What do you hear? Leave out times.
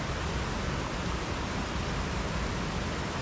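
River water rushing over a small waterfall or cascade: a steady, unbroken rush with no breaks or changes.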